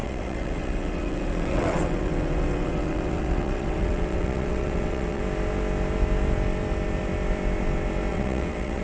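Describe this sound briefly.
Motorcycle engine running steadily on the move, with low wind rumble on the rider's microphone.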